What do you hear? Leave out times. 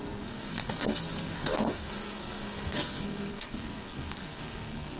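Hard plastic clicks and knocks from a dismantled Canon MP610 printhead carrier being handled and turned over. There are a few separate knocks.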